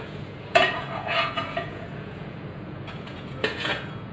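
Metal spatula clinking and scraping against a non-stick frying pan and a stainless steel plate as toasted sandwiches are lifted off the pan, in a few short separate clinks.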